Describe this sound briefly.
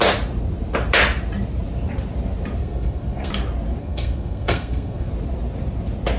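Sharp wooden clicks and knocks from a spinning wheel's flyer and fittings being handled and adjusted by hand during a repair, about seven in all, three of them much louder, over a low steady rumble.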